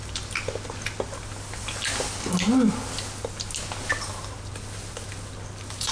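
A person chewing a mouthful of soft butternut squash pancake, with small wet mouth clicks. About two and a half seconds in comes a short hummed "mm" of enjoyment.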